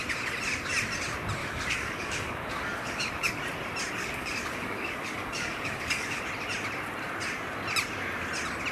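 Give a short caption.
Birds calling: many short, sharp calls repeating throughout, over a steady rushing background noise.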